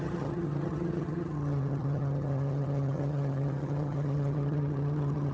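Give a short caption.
Ferrari 458 Italia's V8 engine heard from inside the cabin while driving.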